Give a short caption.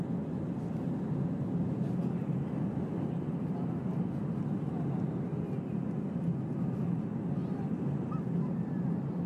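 Airbus airliner's jet engines heard from inside the cabin over the wing during the takeoff roll: a loud, steady, low roar that holds level throughout.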